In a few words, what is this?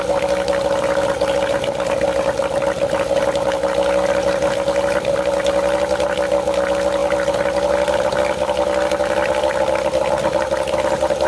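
outboard motor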